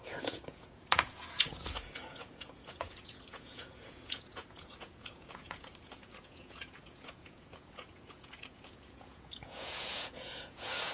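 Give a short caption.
Close-miked eating: chewing with many small wet clicks, and several slurps of noodles from a bowl of yukgaejang, spicy beef soup.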